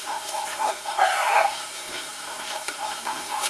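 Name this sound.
chicken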